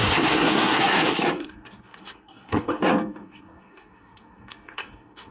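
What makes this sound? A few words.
impact wrench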